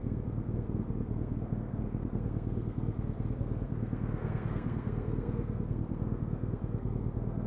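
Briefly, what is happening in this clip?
BMW R nineT Urban GS's air/oil-cooled boxer twin idling steadily through its stock muffler.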